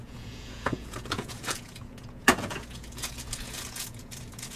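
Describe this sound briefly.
Trading-card packaging being crinkled and torn open, with scattered sharp clicks from cards and cardboard being handled.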